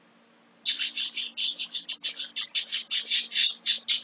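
A bird chirping in a quick, even series of short high calls, about eight a second, starting about a second in.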